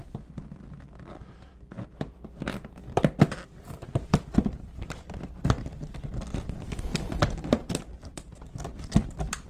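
Stiff panel pieces of a soft car-hauler bag being pressed and slid into place by hand: irregular clicks, creaks and crinkling, a few sharper snaps among them.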